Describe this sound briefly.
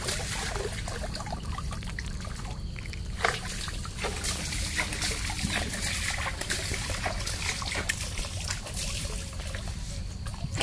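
Wet crackling and patter of a heap of freshly caught small fish flapping and slithering in a mesh net as hands rummage through them.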